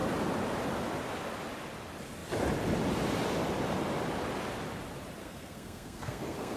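Sea surf: waves rushing and washing ashore, the noise swelling and ebbing, jumping suddenly louder about two and a half seconds in and rising again near the end.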